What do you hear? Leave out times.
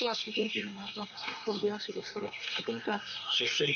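A man speaking steadily, with a bird chirping in the background.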